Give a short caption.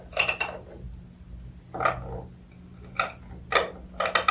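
Steel scribe scratching marking lines into a piece of aluminum plate as an outline is traced. It comes as short, irregular strokes, with brief pauses between them.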